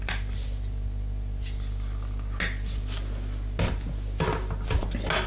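Scattered light clicks and taps from hands handling a small plastic speaker and its charging cable, with a quicker run of knocks near the end as a cardboard box is picked up.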